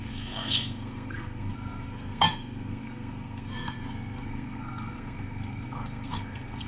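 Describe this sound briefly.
Kitchen handling as soaked flattened rice (poha) is drained.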